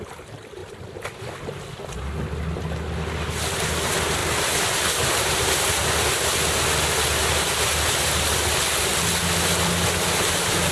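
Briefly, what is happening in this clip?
Wind on the microphone and water rushing past a moving boat.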